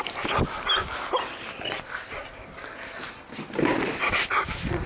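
Excited Bernese mountain dog making short vocal sounds in greeting, several in quick succession about four seconds in, with a few thumps as it presses against the camera.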